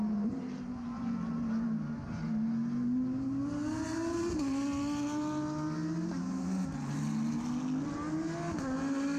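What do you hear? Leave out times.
Several GT3 race cars running on a circuit, their engine notes overlapping. They rise through the gears with sharp drops at each upshift and fall away on lift-off and downshifts.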